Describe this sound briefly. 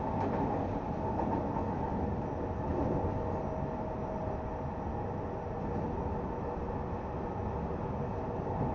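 Fukuoka City Subway 2000 series train with Hitachi GTO-VVVF traction, heard from inside the car while running: steady wheel and running noise with a few held whining tones and occasional clicks of the wheels over the rails.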